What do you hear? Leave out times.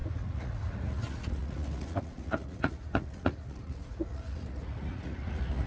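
Steady street traffic rumble, broken by several short bursts of quick, sharp knocks.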